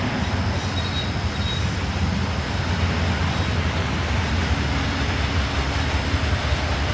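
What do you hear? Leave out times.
Intermodal freight train rolling by, a steady low rumble that holds through the whole stretch, with a faint intermittent high tone above it.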